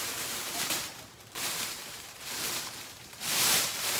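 Rustling as items are rummaged through and handled, coming in a few bursts and loudest near the end.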